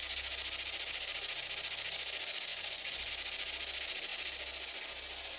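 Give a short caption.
Steady hiss with a low hum underneath that comes and goes in stretches, and no distinct event.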